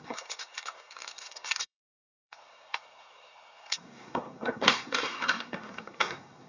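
Light clicks and wooden knocks as wooden blocks and a toggle clamp on a plywood table saw sled are moved and set, with the saw not running. The sound drops out completely for under a second about one and a half seconds in.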